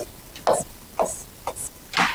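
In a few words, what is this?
stylus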